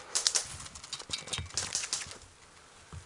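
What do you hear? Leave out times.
Footsteps crunching on a dry dirt slope strewn with dead leaves and twigs, with leaves and branches brushing and rustling past, in three irregular bouts of crackling.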